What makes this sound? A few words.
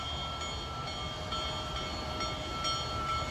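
steam locomotive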